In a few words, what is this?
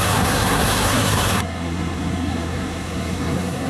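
excavator engine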